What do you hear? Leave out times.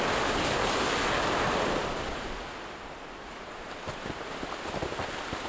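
Strombolian explosion from Etna's Voragine cinder cone.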